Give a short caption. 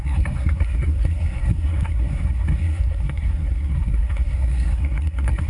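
Suzuki Samurai 4x4 crawling at low speed along a muddy off-road trail: a steady low engine and drivetrain rumble, with a few brief knocks as the vehicle jolts over ruts.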